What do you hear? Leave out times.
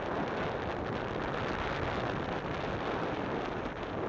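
Steady rush of wind buffeting a skier's camera microphone during a fast downhill run, mixed with the hiss and scrape of skis over packed snow.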